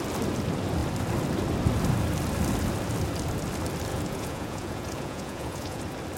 210908 Hail, heavy rain wind, on roof, mono, TORONTO 3am
Hail on roof, windy storm, mono. Audio Technica AT875r.
hail, rain, storm, weather, wind